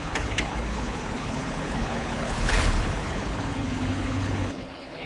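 Motor vehicle engine running nearby, with a steady low hum, swelling louder about three seconds in as it passes. The sound cuts off sharply near the end.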